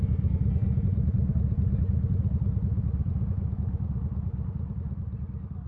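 Motorcycle engine running steadily with a fast, even exhaust pulse, fading out near the end.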